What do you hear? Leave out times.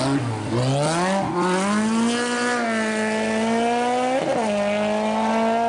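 Rally car engine revving hard, its pitch repeatedly climbing and dropping back through gear changes and lifts, with short bursts of tyre and skid noise.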